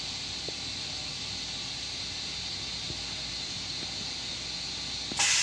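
A steady hiss, then near the end a sudden loud rush of air and water: the M7 railcar toilet flushing.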